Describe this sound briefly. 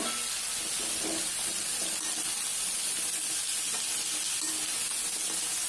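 Chickpea sundal with grated coconut sizzling in a kadai while a slotted spatula stirs and scrapes through it.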